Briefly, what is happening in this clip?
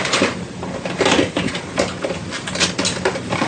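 Cardboard box being opened by hand: irregular sharp clicks, scrapes and crinkles as the tape is cut and the lid lifted, with plastic packaging rustling.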